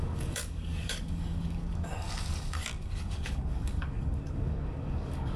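Steel front axle shaft and its U-joint clinking and knocking as they are slid along a wooden board toward the axle tube: a handful of sharp metal clicks, with a short scraping rattle about two seconds in.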